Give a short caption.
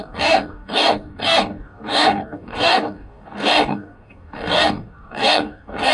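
Rasping strokes of a hand tool worked back and forth on metal, about a dozen in a row at a steady hand pace with short pauses between.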